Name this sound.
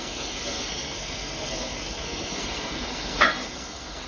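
shipyard ambience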